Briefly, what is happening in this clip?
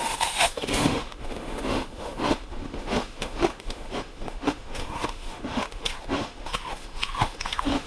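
Close-miked crunching and chewing of frosty freezer ice chunks: a steady run of sharp crackling crunches.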